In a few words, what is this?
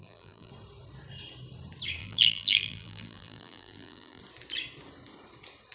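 budgerigar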